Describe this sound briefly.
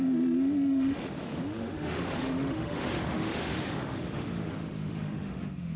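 Kawasaki four-stroke motocross bike running hard under the rider, its engine revving up and down over and over through the gears, with brief drops where the throttle is chopped.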